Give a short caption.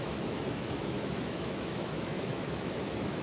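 Shallow stream flowing over rocks: a steady rushing of water with no change.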